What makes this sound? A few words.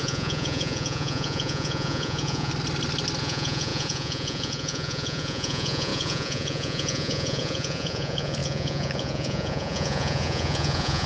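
diesel engine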